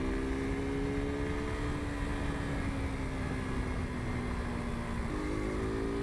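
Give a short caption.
KTM RC 200 sport bike's single-cylinder engine running at a steady cruise, its pitch drifting slowly.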